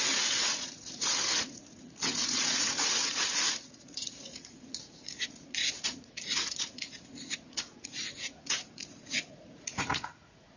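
A thin plastic bag crinkling and rustling as potatoes are pulled out of it, then a hand vegetable peeler scraping potato skin in short, irregular strokes. Near the end a peeled potato drops into a basin of water.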